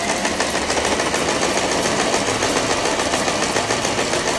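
Janome TR1018 sewing machine running at a steady speed, its needle stitching a dense zigzag for step three of a four-step buttonhole, a fast, even rhythm of needle strokes.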